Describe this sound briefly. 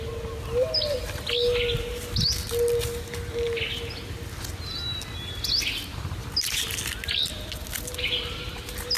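Forest birds chirping, with a repeated lower call, over the handling of lemongrass stalks and sharp cleaver chops on a wooden chopping board.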